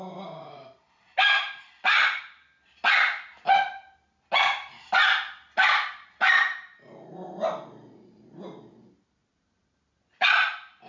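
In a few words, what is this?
dog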